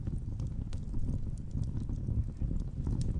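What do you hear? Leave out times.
Wood fire crackling in a fireplace: scattered sharp pops and snaps at irregular intervals over a steady low rumble.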